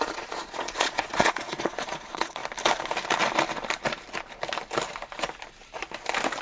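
Plastic poly mailer bag crinkling and crackling as hands pull and tear it open, a dense run of irregular crackles.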